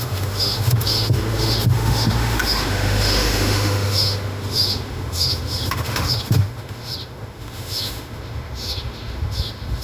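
Books being handled and shifted on a wooden shelf, giving a few light knocks, most of them in the first couple of seconds and one more past the middle. A bird chirps repeatedly in the background, about twice a second.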